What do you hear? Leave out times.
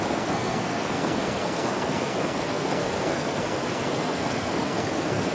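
A shallow, boulder-strewn river rushing over rocks in white-water rapids, giving a steady, even rush of water.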